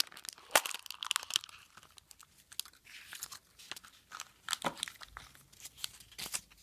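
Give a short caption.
Thin foil wrapper being peeled and torn off a plastic surprise egg.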